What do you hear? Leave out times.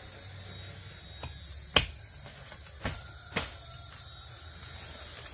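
Insects chirring in a steady high-pitched drone. A few sharp clicks or snaps break in over it.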